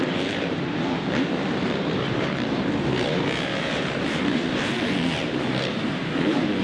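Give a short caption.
Motocross bikes' engines on a supercross track, continuously revving up and down as the riders work the throttle through jumps and turns, with several engine pitches overlapping.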